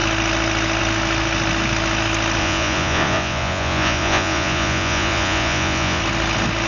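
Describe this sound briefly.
1997 New Holland Ford 555E backhoe loader's four-cylinder diesel engine running steadily while the loader arms and backhoe boom are worked.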